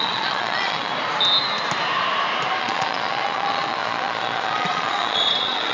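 Volleyball tournament hall ambience: a steady din of voices with balls thudding on the floor and being struck on the courts. A few short, high steady tones come through, near the start, about a second in, and near the end.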